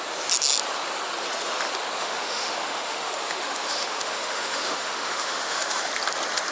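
Steady rush of a shallow, rocky mountain stream running over stones, with a brief sharp hiss about half a second in and faint scattered ticks later on.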